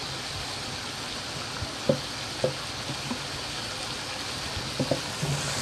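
Quail pieces frying in a pan of thick, reduced gravy, with a steady sizzle as sesame oil is poured in. A wooden spatula knocks against the pan a few times, loudest near the end.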